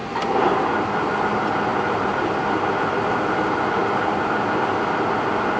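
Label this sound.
lathe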